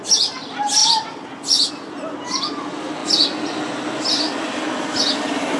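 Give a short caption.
House sparrows chirping.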